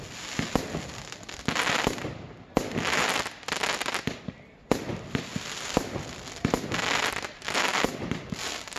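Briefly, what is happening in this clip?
Fireworks display firing in quick succession: many sharp bangs from launches and bursting shells.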